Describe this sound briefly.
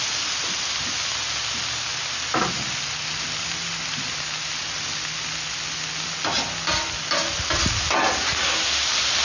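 Cubed ribeye steak and mushrooms sizzling on a hot flat top griddle, a steady hiss.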